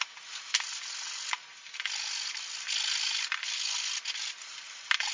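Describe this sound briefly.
Small wooden toy-truck parts being hand-sanded: irregular rubbing strokes of abrasive on wood, broken by a number of sharp knocks and clicks.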